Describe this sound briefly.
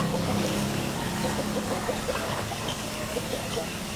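Chickens clucking in a farmyard, over a steady high pulsing chirr and a few sharp clicks.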